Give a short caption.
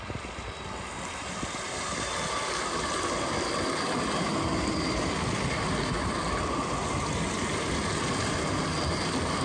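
NGT DX DD articulated low-floor tram approaching and passing close by on wet track.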